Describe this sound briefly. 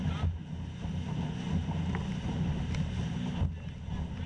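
Wind buffeting the microphone of a small motorboat underway, a steady low rumble, with the boat's motor and the hull running over light chop beneath it.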